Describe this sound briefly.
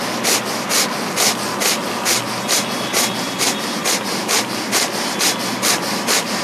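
A man doing kapalbhati breathing.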